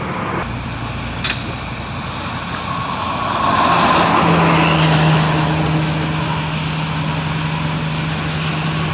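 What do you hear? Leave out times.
Road traffic passing.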